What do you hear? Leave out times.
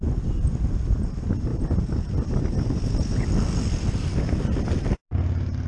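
Wind rushing over a bicycle-mounted camera's microphone with road noise and passing cars, broken by several abrupt cuts.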